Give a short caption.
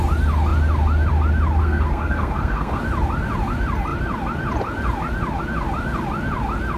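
Police car siren.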